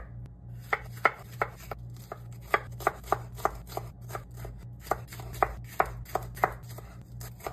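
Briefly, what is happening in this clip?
Chef's knife slicing bell peppers on a bamboo cutting board.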